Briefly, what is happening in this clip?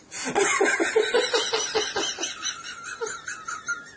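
A man laughing hard in four long bouts with short pauses between them.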